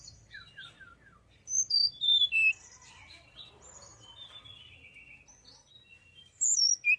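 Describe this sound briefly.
Blue flycatcher (tledekan) calling.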